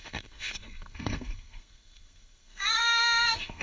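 Rustling and light clicks, then one loud, held call about three seconds in, lasting under a second at a steady, slightly rising pitch.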